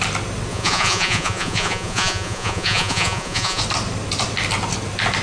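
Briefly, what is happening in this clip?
Computer keyboard typing: irregular bursts of quick keystroke clicks with short pauses between them, over a steady low hum.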